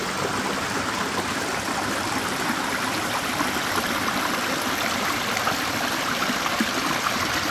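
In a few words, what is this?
creek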